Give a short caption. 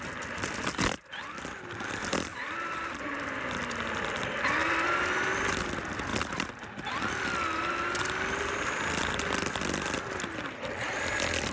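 Traxxas Slash radio-controlled truck driving hard. Its motor whine rises and falls with the throttle over a steady rush of tyre and drivetrain noise.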